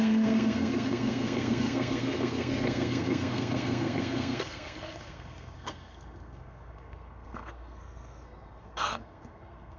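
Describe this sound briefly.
Metal lathe starting up and turning a four-jaw chuck.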